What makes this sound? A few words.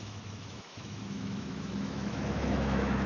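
thunderstorm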